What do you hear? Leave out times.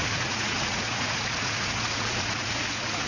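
Water running and splashing down the stepped stone blocks of a cascade water feature, a steady rush over a low steady hum.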